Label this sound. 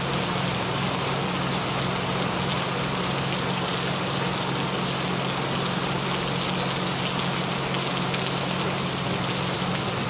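rain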